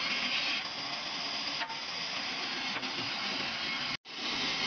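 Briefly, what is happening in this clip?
Large bandsaw running steadily with a high whine as boards are fed through it and ripped into slats.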